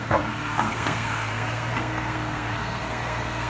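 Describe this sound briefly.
John Deere 892D LC excavator with a Waratah processing head at work: a steady diesel drone with hydraulic whine that shifts in pitch as the boom swings and the head works.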